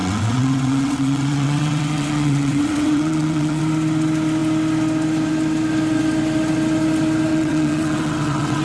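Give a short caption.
Hydro jetter running, jetting water through a sump pump drain line: a steady engine-like hum over the rush of the water jet, which sounds like a boat in the water.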